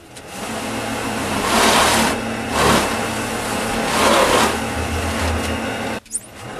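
Wood lathe motor starting up and running with a steady hum, spinning a wood-and-resin turning. Three swells of hissing rub come about one and a half, two and a half and four seconds in as a cloth is pressed against the spinning piece. The sound cuts out briefly near the end.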